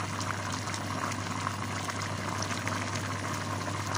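Chicken curry in coconut-milk sauce simmering in an open pot: a steady bubbling with many small irregular pops, over a steady low hum.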